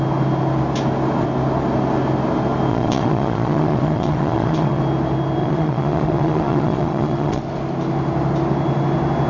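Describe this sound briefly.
Mercedes-Benz Citaro G articulated bus's OM 457 hLA six-cylinder diesel running steadily, heard inside the passenger cabin, with a few sharp interior rattles.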